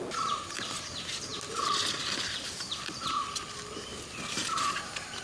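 Birds calling in short, repeated notes, with a few sharp snaps as taro leaf stems are picked by hand.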